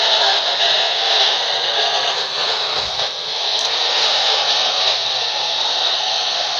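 Static hiss from a Uniden handheld CB transceiver's speaker, steady and fairly loud, with no voice traffic coming through. There is a brief low thump about halfway through.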